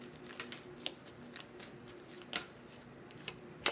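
Tarot cards being shuffled by hand: scattered soft snaps and flicks of card on card, the sharpest one just before the end.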